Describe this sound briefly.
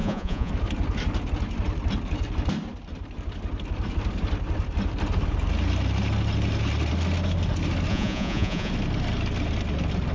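UTB U445 DT tractor's diesel engine running steadily while it drives a PTO screw-cone log splitter. The engine note sags and recovers as the spinning cone bores into and splits rounds of firewood.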